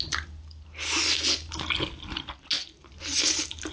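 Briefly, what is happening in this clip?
Close-miked eating of spicy stir-fried instant noodles: wet chewing throughout, broken by several louder slurps.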